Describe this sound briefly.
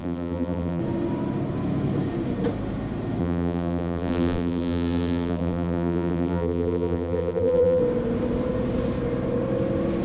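Mercedes-Benz Citaro G bus under way, its OM457 diesel running steadily under load.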